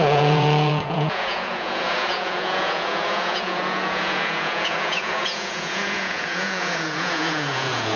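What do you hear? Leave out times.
Lancia Delta Proto S7 rally car's engine revving up and down over and over as it weaves through a cone slalom, each gate bringing a drop and a fresh climb in pitch.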